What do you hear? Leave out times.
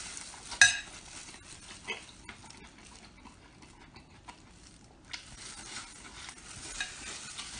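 Close-miked slurping and chewing of strips of braised large intestine: wet mouth smacks and sucking.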